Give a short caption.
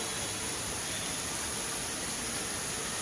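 Steady, even roar of an indoor water park: rushing water from the play features and echoing background din, with no single sound standing out.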